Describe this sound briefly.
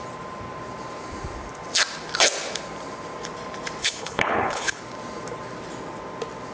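Masking tape being pulled off the roll and torn into short strips, with rustling and pressing as the strips are folded over the rim of a stainless steel tumbler. The tearing comes as several short bursts spread through, in clusters, over a steady faint tone.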